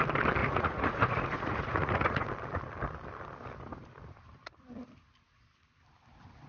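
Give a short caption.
Wind noise on the microphone and road noise from a slowly moving car.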